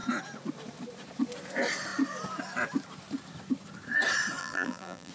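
A ridden horse in trot making short sounds about three times a second in time with its stride, with two louder, longer blowing snorts about two and four seconds in.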